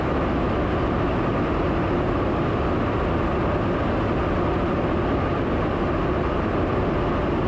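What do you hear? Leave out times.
Steady in-flight noise inside a KC-135 Stratotanker's boom operator pod: engine drone and airflow with a faint steady hum.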